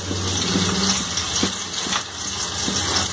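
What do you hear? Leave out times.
Sliced onions sizzling steadily as they fry in oil in an aluminium kadai, with a metal ladle scraping and clicking against the pan from time to time.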